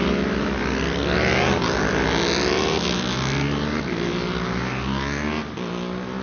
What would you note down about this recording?
Super lightweights ... 650cc practice ... Mere Hairpin ... Oliver's Mount ... Scarborough ... open lavaliers clipped to base ball cap ...